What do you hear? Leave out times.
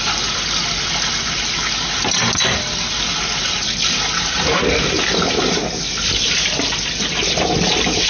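Kitchen tap running steadily into the sink while plates are rinsed. Several clinks and knocks of crockery are heard as dishes are set into a drawer dishwasher's rack.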